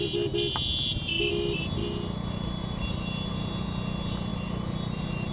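Vehicle horns sounding in short repeated blasts over the first two seconds, then a steady engine hum and traffic noise.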